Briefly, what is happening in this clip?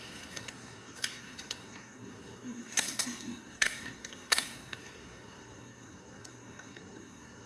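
Scattered clinks and knocks of an adjustable wrench and small metal parts being handled on a workbench while the mounting nuts of motorcycle turn-signal stalks are worked loose. A faint steady high-pitched whine runs underneath.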